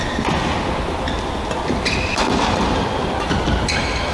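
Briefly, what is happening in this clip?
Badminton doubles rally.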